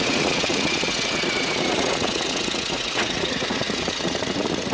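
Boeing Stearman biplane's radial engine and propeller heard from inside the open cockpit, mixed with rushing wind, as the plane pulls up out of a dive into a wing over. A high tone in the sound sags slightly and the level eases a little toward the end as the plane slows in the climb.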